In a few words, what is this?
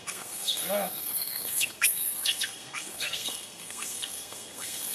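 outdoor ambience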